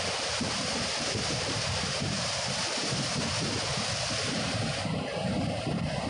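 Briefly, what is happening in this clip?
Muddy floodwater rushing loudly down a river channel in a flash flood, a steady churning roar over a low, uneven rumble.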